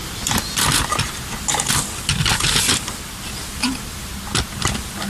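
Irregular light clicks and taps of a circuit board and plastic casing being handled, a DJ controller's main board being eased out of its housing, with a few clusters of small clicks about half a second in and around two and a half seconds in.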